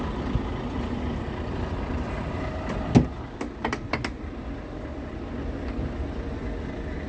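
Scania P340 truck's diesel engine idling steadily, with one sharp click of the cab door latch a little past two and a half seconds in and a few lighter clicks and knocks as the door swings open.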